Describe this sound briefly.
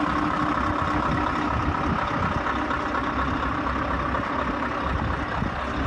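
Heavy truck engines running as trucks move slowly past.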